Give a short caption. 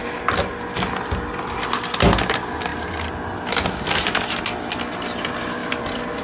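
A handheld garment steamer hums steadily while the contact paper crackles and rustles in scattered sharp clicks as it peels away from the window glass, its adhesive softened by the steam.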